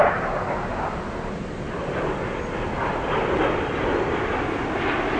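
Jet engine noise from a formation of four F-16 Fighting Falcons climbing out after departure: a steady, distant jet rumble. It swells briefly right at the start, dips slightly about one and a half seconds in, then builds again.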